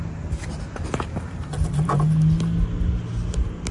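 Handling noise from a car's headlight wiring harness and plastic connector being held and moved in the hand: scattered small clicks and rustles. A low steady hum comes in about two seconds in and fades out before the end.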